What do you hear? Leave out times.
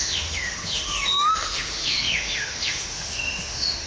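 Several birds chirping and calling, short quick notes and sweeping calls from many points, over a steady high-pitched hum.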